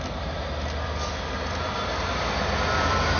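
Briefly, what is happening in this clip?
Class 67 diesel-electric locomotive with its two-stroke V12 engine opened up, passing at speed.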